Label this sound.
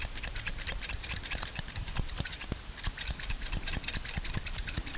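scissors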